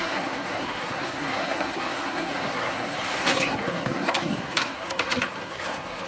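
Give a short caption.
A truck-mounted well-drilling rig running steadily while a new section of drill stem is added, with repeated sharp metal clanks and knocks from the pipe and rig fittings through the running noise.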